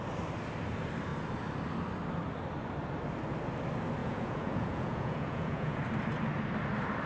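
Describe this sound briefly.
Cars passing one after another at road speed, with steady tyre and engine noise swelling as each car goes by.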